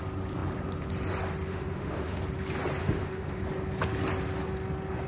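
Vehicle engine idling with a steady low rumble and a constant hum, while wind buffets the microphone.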